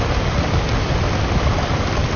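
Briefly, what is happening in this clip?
Steady rain falling.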